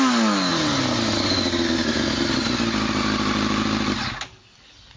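Yamaha R1's inline-four engine, exhausting through a Yoshimura slip-on muffler, dropping back from a rev to a steady idle; the sound stops suddenly about four seconds in.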